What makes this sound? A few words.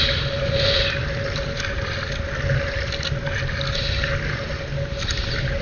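kayak paddling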